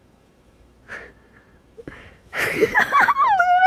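A high-pitched drawn-out vocal call over a breathy rush in the second half: the pitch rises, dips, then holds and falls slightly. The first part is nearly quiet, with one faint short sound about a second in.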